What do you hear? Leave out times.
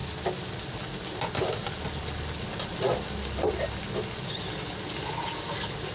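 Pork and vegetables sizzling in a metal wok while a metal spatula stirs them, scraping and clanking sharply against the pan many times.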